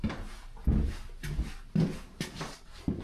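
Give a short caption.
Hand work on sheet-metal equipment: a run of knocks, clanks and rattles.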